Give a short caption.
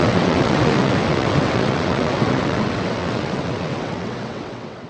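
Ocean surf.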